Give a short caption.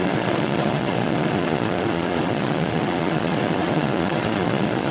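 Steady cabin noise of a Boeing 747-8i climbing after takeoff: the even roar of its GEnx turbofans and the air rushing past the fuselage, heard from a window seat over the wing. A few faint ticks sound here and there.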